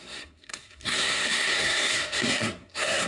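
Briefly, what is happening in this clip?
Cordless drill/driver driving a wood screw into cacheta wood.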